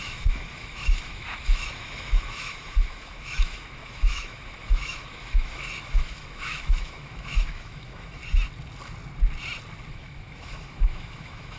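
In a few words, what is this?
footsteps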